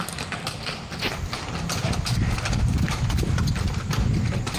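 Hooves of a male water buffalo clopping on a paved lane as it pulls a small cart, with sharp irregular clicks and rattles, and a low rumble building about two seconds in.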